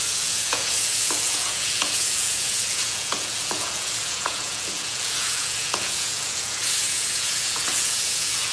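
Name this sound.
frying meat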